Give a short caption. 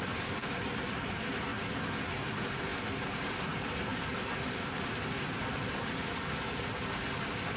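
Vegetables deep-frying in a commercial fryer: the oil gives a steady bubbling sizzle, over a faint steady mechanical drone.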